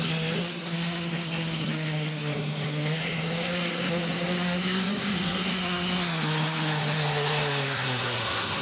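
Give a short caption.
466-cubic-inch turbocharged diesel of a New Holland light limited pulling tractor at full throttle, pulling the sled.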